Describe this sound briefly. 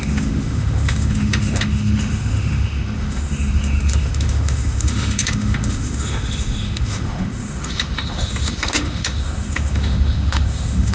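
Steady low rumble of traffic, with scattered small clicks and ticks from e-bike wiring-harness connectors and a utility knife being handled up close, and faint bird chirps now and then.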